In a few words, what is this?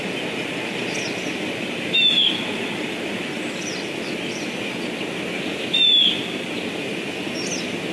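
bird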